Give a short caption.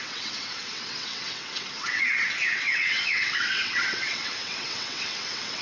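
Birds calling over a steady hiss.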